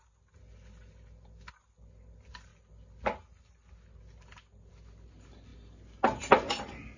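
Seasoned potato chunks being tossed in a glass baking dish, with a few scattered clinks and knocks over a low hum. A louder clatter of the dish and its contents comes near the end.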